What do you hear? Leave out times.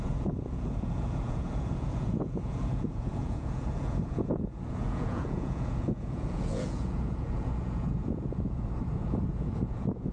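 Steady engine and road noise heard from inside a moving JAC truck's cab, heavy in the low end, with scattered short knocks and rattles.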